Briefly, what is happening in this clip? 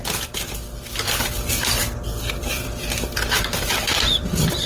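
Paper label tearing and crackling as it is peeled off a refrigerated crescent-roll dough can.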